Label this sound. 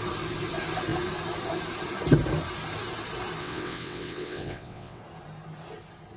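water tap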